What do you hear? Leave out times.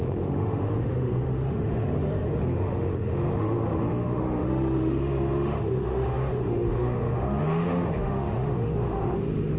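Pitbike's small four-stroke single-cylinder engine running hard on a race lap, its pitch climbing and falling with throttle and gear changes.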